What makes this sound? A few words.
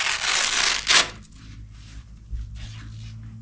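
fabric rustling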